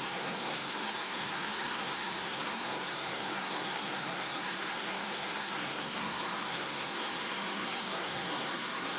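Live-steam scale model of a Pennsylvania H-10 2-8-0 locomotive venting steam in a loud, steady hiss.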